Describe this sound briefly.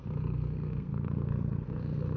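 Domestic cat purring loudly and steadily, close to the microphone.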